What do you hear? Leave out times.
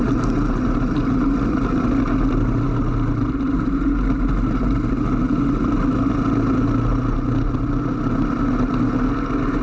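Racing go-kart engine running at speed right behind the camera, one steady note with only small changes in pitch. Over it is a constant hiss of wind and spray thrown up from a wet track.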